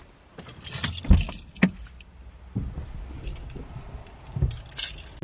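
Car driving along a road, heard from inside the cabin: a low road rumble with a handful of thumps and rattles, the loudest a little over a second in.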